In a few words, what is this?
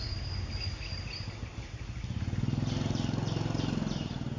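engine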